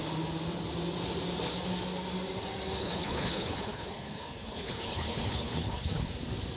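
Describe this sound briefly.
Old Alexandria electric tram pulling away along the track.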